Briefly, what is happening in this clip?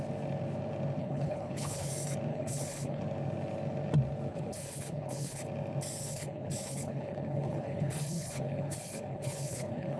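Repeated short bursts of paint spray hissing as small diecast model parts are coated, over a steady motor hum.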